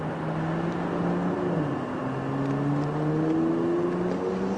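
NJ Transit ALP-46A electric locomotive's traction motors and inverters whining as it accelerates. Several tones hold steady, drop in pitch about one and a half seconds in, then climb steadily.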